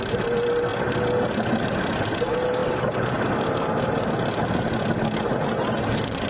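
Car driving at highway speed, heard from inside the cabin: steady engine and road noise. A mid-pitched steady tone comes and goes over it, about a second at a time.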